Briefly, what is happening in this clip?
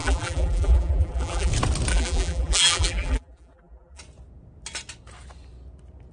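Crumpled aluminium fin from an air-conditioner radiator crinkling and tearing as it is snipped and pulled off the copper tubes with hand snips, with scattered clicks of the snips.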